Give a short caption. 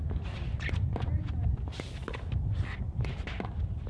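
Pickleball paddles hitting a hard plastic ball in a long doubles rally: many sharp pops at irregular intervals, several close together in quick volleys, with shoes scuffing on the hard court.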